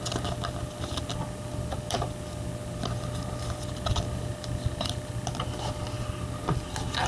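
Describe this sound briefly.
Football trading cards being handled and flicked through by hand: scattered light clicks and ticks of card stock, over a faint steady hum.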